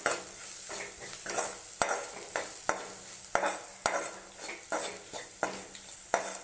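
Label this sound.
stirring spatula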